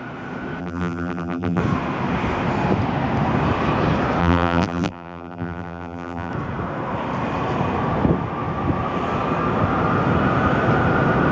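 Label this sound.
siren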